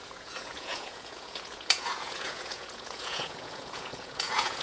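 Stew pork cooking in a metal pot with a faint steady hiss while a large metal spoon stirs it. The spoon clinks sharply against the pot once about two seconds in and scrapes through the meat a couple of times near the end.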